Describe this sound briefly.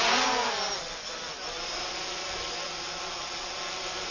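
Propeller buzz of a small motorised aircraft flying overhead, with a steady high whine.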